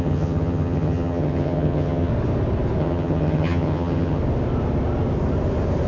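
Loud, steady drone of a jump plane's engine and propeller heard from inside the cabin, a heavy low rumble with a steady hum above it. A short click about three and a half seconds in.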